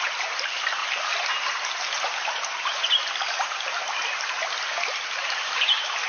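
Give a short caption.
Steady rush of flowing water, like a trickling stream.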